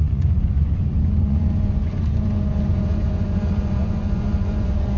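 Jet airliner cabin noise on the ground just after landing: a steady low engine rumble, with a steady hum joining about a second in.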